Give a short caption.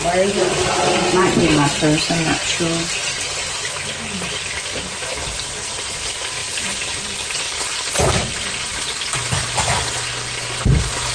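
Pork chops sizzling steadily in a skillet over a lit burner.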